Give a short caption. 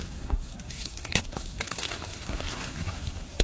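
Gym chalk blocks squeezed, crumbled and snapped apart by hand in a bowl of baby powder and cornstarch: steady crunching and crumbling.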